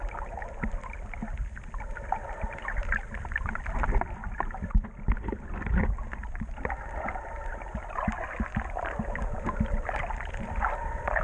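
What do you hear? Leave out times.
Muffled underwater sound picked up by a submerged camera: water sloshing and gurgling, with irregular low thumps throughout.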